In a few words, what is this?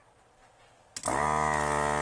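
desoldering gun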